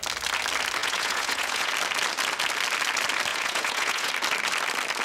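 Studio audience applauding: dense, steady clapping that starts suddenly.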